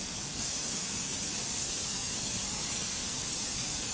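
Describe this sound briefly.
Rushing water of a mountain stream cascading over boulders, a steady rush.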